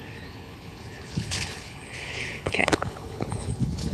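Wind rumbling on the microphone, with a few short rustles of persimmon leaves and twigs as a leaf is picked from the branch.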